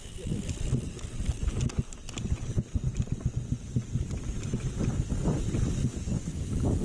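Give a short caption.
Mountain bike riding fast down a bumpy grass slope: wind rumbling on the camera's microphone, with the bike's chain and frame rattling and clicking over the bumps throughout.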